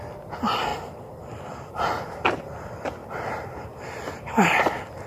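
A man breathing hard and heavily with exertion: a few loud, strained breaths and grunts spaced out over several seconds, with faint footstep clicks between them.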